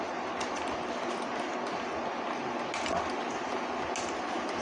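Metal tongs tossing blanched greens in a stainless steel pot, clinking a few times against the rim, loudest in a quick pair about three seconds in, over a steady hiss.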